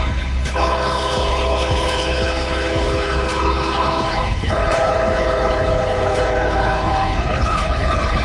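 Diesel freight locomotive air horns sounding in a string of short clips, each a long, steady multi-note chord, over a low rumble. The horn chord changes abruptly about a second in, around the middle, and near the end.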